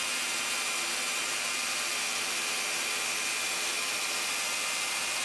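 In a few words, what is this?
circular saw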